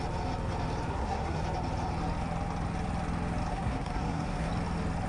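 Small sugarcane juice press running steadily with a constant machine hum as a stalk of cane is fed through its steel rollers.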